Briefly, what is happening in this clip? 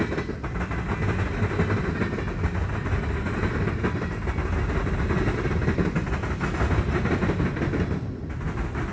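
Freight train rolling past: a string of covered hoppers, boxcars and tank cars running on steel wheels over the rails. It makes a loud, continuous rumble that dips briefly a few times.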